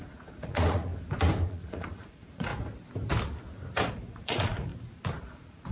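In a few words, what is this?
footsteps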